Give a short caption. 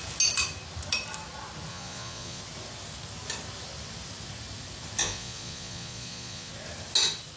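Metal spoon scraping and clinking against a stainless steel frying pan while oil is spread over a frying chapati, with a dozen or so sharp clinks at irregular moments. A low sizzle of the oiled chapati frying runs underneath.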